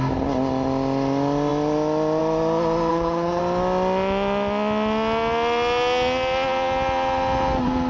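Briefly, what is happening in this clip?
Triumph Daytona 675's three-cylinder engine through a de-catted header and unbaffled Arrow exhaust at track speed.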